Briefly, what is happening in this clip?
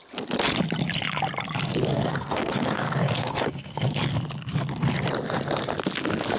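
Pool water heard underwater through a phone's microphone sealed in a ziploc bag.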